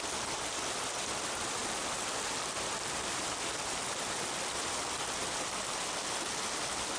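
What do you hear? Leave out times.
Small mountain stream running over a short cascade and riffles into a pool: a steady, even rush of water.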